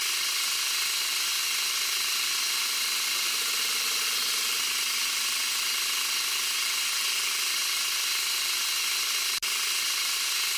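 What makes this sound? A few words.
lathe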